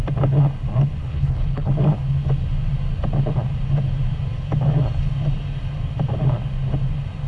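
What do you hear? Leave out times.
Car driving on a wet highway, heard from inside the cabin: a steady engine and road drone with frequent, irregular short knocks and swishes over it.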